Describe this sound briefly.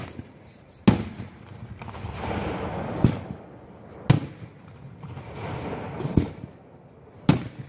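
Aerial fireworks shells bursting in a display.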